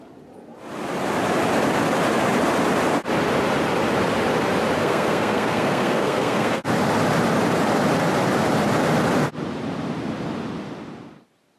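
High water rushing over a river weir: a loud, steady rush of white water that starts about half a second in, drops out briefly three times, and fades away near the end.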